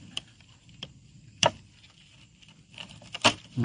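A knife cutting through the crackling skin of barrel-roasted pork belly: a few sharp crunches and cracks, the loudest about one and a half and three and a half seconds in. This is the sound of very crisp skin.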